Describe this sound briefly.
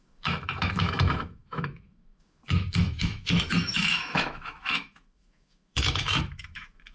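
Small metal hardware and hand tools clicking and clinking in irregular bursts of rapid clicks, with a few knocks in between, as bolts and nuts are fitted during assembly.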